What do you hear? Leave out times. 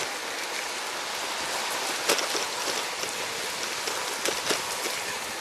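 Steady watery hiss of water on wet outdoor surfaces, with scattered light drip-like taps.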